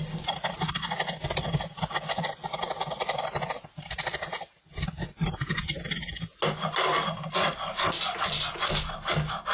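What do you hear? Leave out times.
A flat steel chisel blade scraping and prying the bark off a wooden branch in rapid, repeated strokes.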